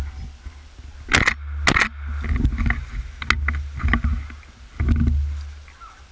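Two sharp shotgun shots about half a second apart, over rumbling handling and rustling noise from a hunter moving along a trail, with a weaker knock a moment later.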